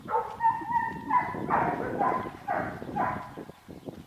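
A dog yelping faintly, a run of short pitched cries about two a second that stops near the end.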